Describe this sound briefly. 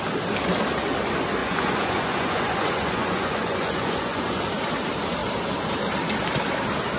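Steady rush of a flowing river, with a few faint ticks.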